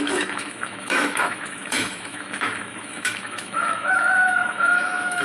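Utensil stirring pieces of chicken through thick simmering spiced sauce in a frying pan, with a few sharp knocks of the utensil against the pan over a steady low sizzle. Near the end a steady high-pitched tone holds for about two seconds.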